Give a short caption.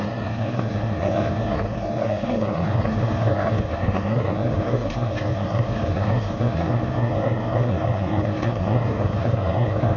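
Diesel shunting locomotive's engine running as it hauls freight wagons closer.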